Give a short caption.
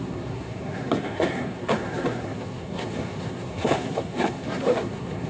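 Empty plastic bottles and containers knocking and clattering as they are handled and dropped into a sack.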